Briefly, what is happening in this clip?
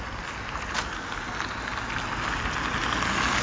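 Outdoor road traffic.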